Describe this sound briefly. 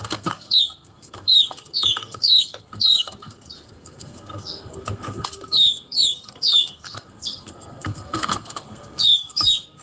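Red junglefowl chick peeping in distress, the call of a lost chick calling for its mother. The peeps are loud, high and falling, coming in quick runs of three to six with short pauses between runs.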